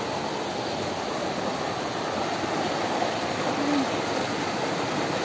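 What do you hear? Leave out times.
Rocky mountain stream rushing and splashing over boulders.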